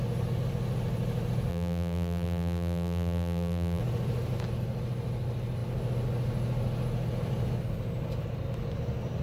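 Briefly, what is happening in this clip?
Steady drone of a semi-truck's diesel engine and road noise heard from inside the cab at highway speed, a constant low hum.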